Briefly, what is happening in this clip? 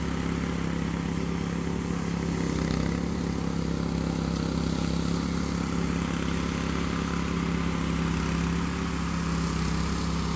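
Small petrol engine of a walk-behind concrete power trowel running at a steady speed as its rotating blades float a fresh concrete slab.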